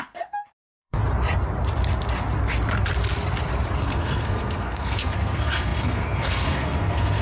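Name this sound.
dog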